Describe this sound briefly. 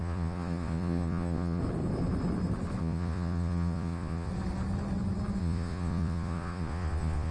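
F450 quadcopter's electric motors and propellers humming steadily, heard from its own onboard camera, the pitch wavering slightly as the motors adjust, with wind noise rushing over the microphone. The quad is coming down under return-to-home.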